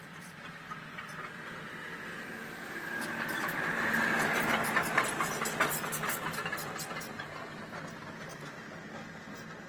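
A vehicle running and rolling slowly, heard from inside its cab. About three seconds in a hiss swells up, loudest around four to six seconds in, with a run of sharp crackles through the middle before it settles back to the steady engine and road noise.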